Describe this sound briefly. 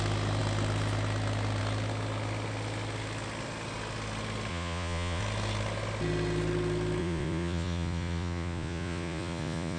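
Case CX17C mini-excavator's diesel engine running steadily while it digs.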